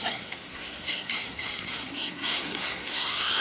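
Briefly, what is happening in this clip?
Ofna Hong Nor Nexx 8 electric RC buggy with a Hobbywing 2250kv brushless motor: a high-pitched motor whine that rises and falls in pitch as the throttle is worked, over tyre noise on dirt. Now and then there is a sharp knock.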